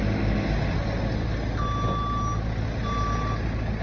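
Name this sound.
backhoe loader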